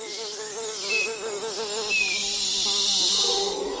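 A fly buzzing, its pitch wavering up and down, the sound of an insect struggling while stuck on a sundew's sticky tentacles; the buzz softens and drops a little near the end. Two brief high chirps sound faintly behind it.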